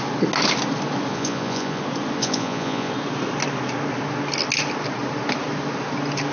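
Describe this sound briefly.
Snap-off utility knife cutting and scraping into a coaxial cable's braid and foam dielectric: a few short crisp scrapes and clicks.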